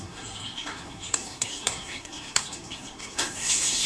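Wet hands patting and pressing raw beef mince mixture into a flat kabab patty, making scattered soft slaps and clicks. A steady hiss comes in near the end.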